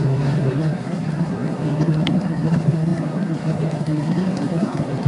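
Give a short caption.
A car driving at a steady speed, heard from inside the cabin: a steady low engine and road drone.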